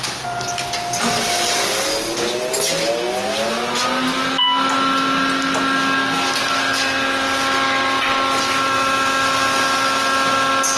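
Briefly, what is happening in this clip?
Hydraulic elevator's pump motor starting up as the car goes up.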